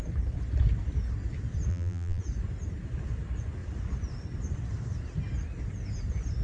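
Wind rumbling on the microphone, with faint, repeated high bird chirps in the background.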